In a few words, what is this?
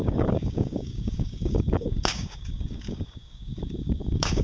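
gunshot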